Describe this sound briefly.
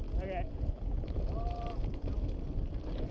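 Mountain bike descending a dirt trail: heavy wind buffeting on the on-board camera's microphone and tyre rumble over the dirt, with a few short pitched calls over it.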